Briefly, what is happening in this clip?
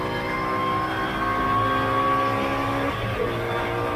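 A race car's engine heard from inside the cockpit, accelerating hard at full throttle. Its note rises steeply through each gear, with three upshifts that each drop the pitch.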